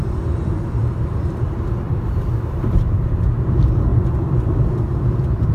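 Car driving at speed on a highway, heard from inside the cabin: a steady low rumble of road and engine noise.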